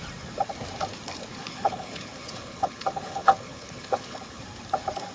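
Spinning reel (a Shimano Saragosa 10000) being cranked to wind a hooked fish up from the depths, giving faint, irregular clicking ticks.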